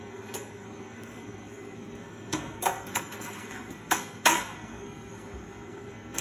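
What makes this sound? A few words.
dishes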